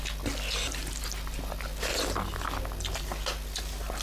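Close-miked eating sounds of snail curry: chewing with scattered small clicks and smacks, and a short slurp-like noise about two seconds in. A steady low hum runs underneath.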